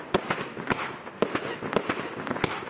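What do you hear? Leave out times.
X-CITE Night Ghost (BK6828) firework cake firing: a dense, rapid barrage of shots and bursts that starts abruptly and keeps going, with brief lulls a few times.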